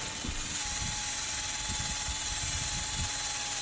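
Flux-core wire welder arc running steadily while laying a bead over a cracked joint: a continuous crackling hiss with a thin steady whine under it.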